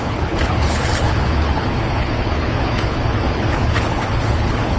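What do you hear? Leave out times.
A small hand knife scraping and cutting at carved white trim in short, faint strokes.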